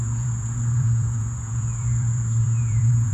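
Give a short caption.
Insects buzzing steadily at one high pitch, over a louder steady low rumble.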